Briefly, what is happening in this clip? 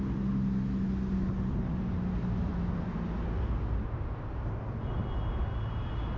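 Steady road traffic on a multi-lane highway below, engines and tyres of passing cars and trucks running continuously.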